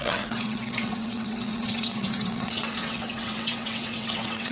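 Water running steadily, as from a tap, over a steady low hum; the rushing gets louder near the end.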